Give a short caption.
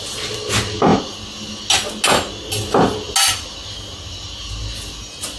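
Metal fork and knife clicking and tapping against a wooden cutting board while shredding cooked chicken breast.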